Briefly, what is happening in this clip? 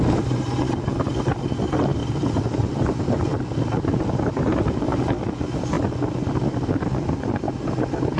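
Royal Enfield Himalayan's air-cooled single-cylinder engine running steadily under way, with wind buffeting the microphone.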